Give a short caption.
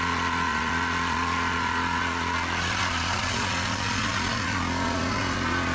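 Gas-engine pressure washer running, its small engine on a newly fitted carburetor.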